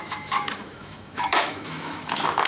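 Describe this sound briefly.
Handling noise from an A&K M249 Para airsoft light machine gun as its carry handle is swung aside and the lower handguard is pulled off to reach the battery compartment.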